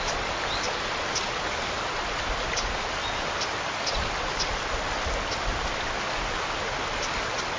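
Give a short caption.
Steady rushing of a stream.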